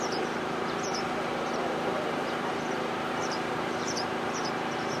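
Open-air background noise with small birds chirping: short, high chirps recurring irregularly every half second to a second.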